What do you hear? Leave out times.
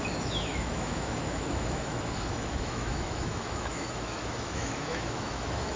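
Outdoor ambience among trees: a steady hiss with insects, and a few short falling bird chirps.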